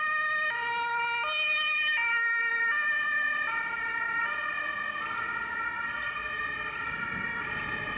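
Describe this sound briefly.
German two-tone emergency sirens (Martinshorn) from ambulances and an emergency doctor's car on an emergency run, switching back and forth between a high and a low note.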